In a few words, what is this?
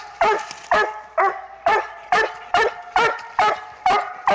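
dog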